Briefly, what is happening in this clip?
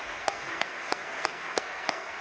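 Audience applause that swells quickly and holds steady.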